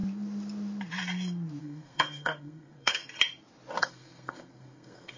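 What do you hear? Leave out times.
Metal gas fittings being handled.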